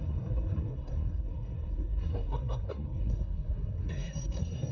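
Loud, steady low rumble heard from inside a car beside fast-moving floodwater, with faint voices briefly in the middle and a steady high tone starting near the end.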